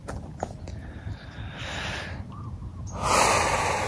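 A man breathing out close to the microphone: a soft exhale around the middle, then a longer, louder one near the end.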